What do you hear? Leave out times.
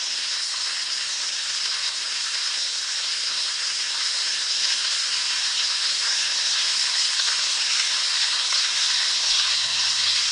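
Flour-dredged whole capelin frying in hot oil in a pan: a steady sizzle that slowly grows louder.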